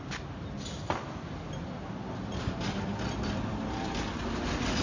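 Hong Kong double-decker tram rolling past close by on its rails, getting louder toward the end with a few short clicks from its wheels, over steady street traffic.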